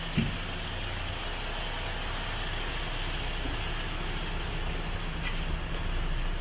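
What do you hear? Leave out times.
MAN TGX 440 truck's common-rail turbo diesel engine idling steadily.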